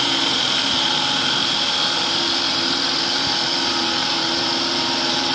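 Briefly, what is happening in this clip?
Electric animal feed extruder running steadily under load while making pellets.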